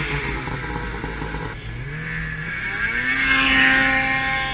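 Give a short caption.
Snowmobile engine under way through deep snow.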